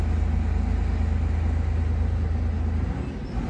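Mercedes-Benz truck's diesel engine running at low road speed, heard from inside the cab as a steady low drone. The drone dips and swells briefly about three seconds in.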